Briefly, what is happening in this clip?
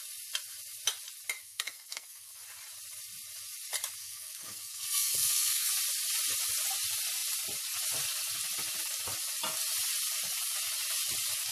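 Grated garlic sizzling in hot oil in a stainless steel pot while it is stirred with a wooden spoon.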